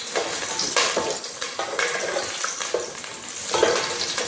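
Whole spices and green chillies sizzling in hot oil in an aluminium pot. A wooden spatula scrapes around the pot about once a second as they are sautéed.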